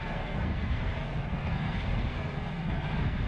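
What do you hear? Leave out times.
Compact tractor's engine running, its speed stepping up and down a few times.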